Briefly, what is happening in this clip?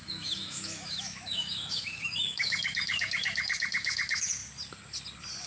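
Several wild birds calling around the pond: rapid chirping trills and rattles come and go.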